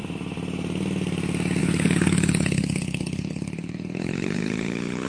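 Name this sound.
motorcycle engine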